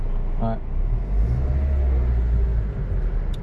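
Car engine running, heard from inside the cabin, its low drone growing louder for a second or two in the middle as it takes up load, typical of the car pulling away.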